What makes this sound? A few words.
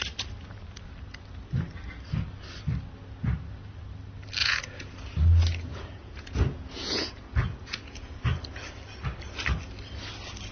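footsteps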